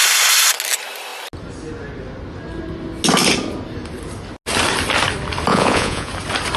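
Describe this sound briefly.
Scraping and rubbing on a scooter's metal brake drum as old residue is cleaned off it by hand.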